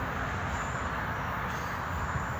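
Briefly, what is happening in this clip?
Train rolling away down the track: a steady rumble of wheels on rail that fades gradually.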